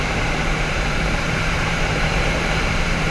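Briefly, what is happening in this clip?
Motorcycle engine running at road speed under steady wind rush.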